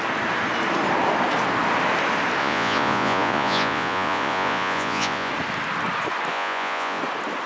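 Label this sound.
sparrow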